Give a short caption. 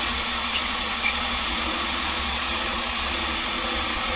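Small electric spindle (lead-screw) actuators on an RC truck's snow-plow mount running as they drive the mount upward.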